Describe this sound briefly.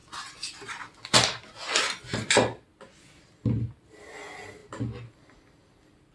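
Foam mold being prised and broken away by hand from a small cast-concrete Jersey barrier: a string of short, irregular rubbing and scraping noises of foam on foam and on concrete.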